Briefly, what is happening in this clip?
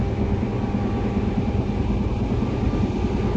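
Seibu 2000 series electric commuter train running between stations, heard from inside the car: a steady rumble of wheels and traction motors, with faint whining tones that drift slowly in pitch.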